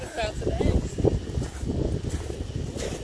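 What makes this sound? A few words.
toddler voice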